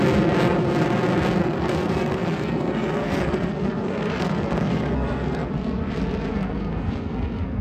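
F-22 Raptor's twin F119 turbofan jet engines at high power, loud and fading steadily as the jet moves away.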